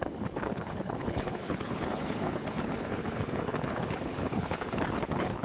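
Peterbilt 377 tanker truck's diesel engine running alongside at road speed, its steady drone mixed with tyre and wind noise. A faint high whistle rises and falls about four seconds in.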